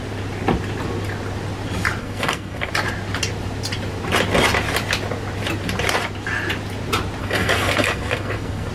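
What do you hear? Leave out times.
Scattered clinks, knocks and clatter of kitchen dishes and utensils on a counter, at irregular intervals, over a faint steady low hum.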